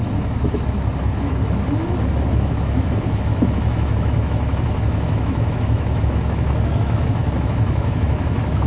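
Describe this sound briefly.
Caterpillar C13 ACERT diesel engine of a 2009 NABI 416.15 transit bus running as the bus drives, heard from inside the cabin at the rear as a steady low drone.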